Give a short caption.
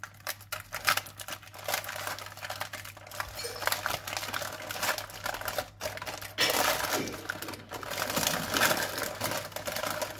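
A metal springform cake pan being opened and lifted off a sponge cake: parchment paper rustling and crinkling, with light clicks and clatter of the pan against a wire cooling rack.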